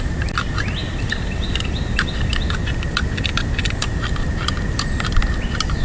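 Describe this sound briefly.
Small campfire of damp sticks crackling and popping under a mess-kit pan of pasta at the boil, with irregular sharp crackles throughout.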